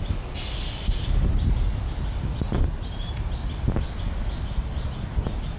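Outdoor ambience picked up by a Samsung Galaxy S8+ phone microphone: small birds chirping in short, repeated calls over a steady low rumble, with a few soft thumps.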